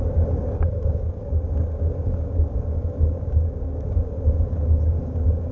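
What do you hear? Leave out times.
Wind buffeting a helmet- or bike-mounted GoPro's microphone, mixed with a bicycle's tyre noise on pavement during a ride: a steady low rumble.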